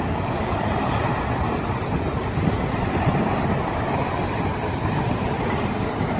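Steady jet airliner engine noise: a low rumble with a hiss above it.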